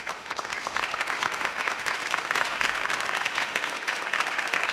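Audience applauding, growing over the first second and then holding steady.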